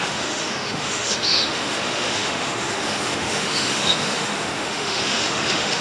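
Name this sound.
animal chirps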